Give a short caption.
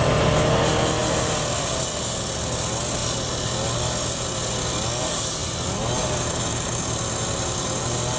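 Power cut-off saw with an abrasive disc grinding through the steel of a chain-link fence, a continuous harsh cutting noise with the motor's pitch wavering up and down as it bears into the metal.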